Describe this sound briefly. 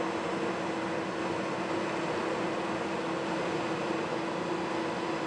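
Leblond 3220 heavy-duty engine lathe running under power, its carriage on power feed: a steady mechanical whir of the drive and gearing with a constant hum.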